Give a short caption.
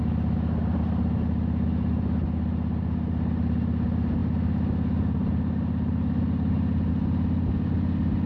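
Motorcycle engine running steadily while riding at cruising speed.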